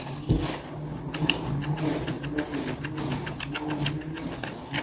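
Scissors snipping through the wool fur of a crocheted toy dog, with a sharp snip just after the start. A slicker brush then combs the wool, giving faint scratchy clicks and rustles over a faint low hum.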